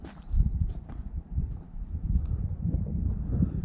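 Breeze buffeting an outdoor microphone: an uneven low rumble with a few faint ticks.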